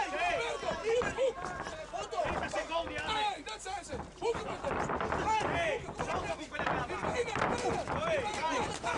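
Overlapping voices shouting from ringside, with sharp smacks of gloved punches and kicks landing in a kickboxing exchange, coming thick and fast in the second half.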